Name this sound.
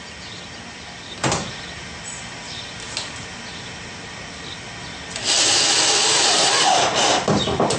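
power drill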